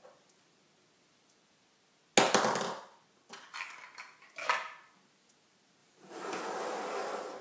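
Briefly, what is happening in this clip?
A sharp knock.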